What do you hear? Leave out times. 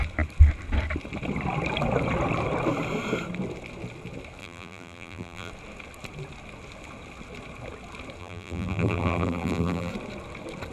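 Scuba diver breathing out through a regulator underwater.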